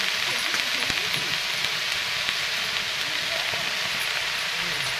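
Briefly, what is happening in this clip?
Oil sizzling steadily in a steel kadai of frying pumpkin pieces as handfuls of chopped pumpkin leaves are dropped in on top.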